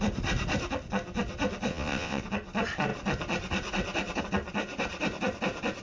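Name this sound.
hand saw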